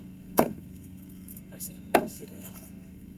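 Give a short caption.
Heavy knife chopping a beef leg on a wooden chopping board.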